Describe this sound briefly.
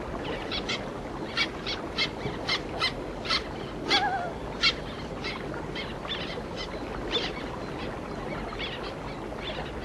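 Fillet knife cutting through a northern pike fillet on a wooden board.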